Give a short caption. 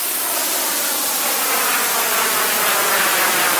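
A faint siren wails briefly.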